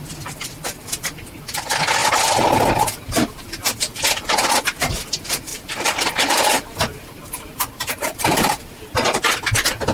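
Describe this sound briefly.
Scattered clinks and knocks of dishes and kitchen things being handled and set down at a kitchen sink.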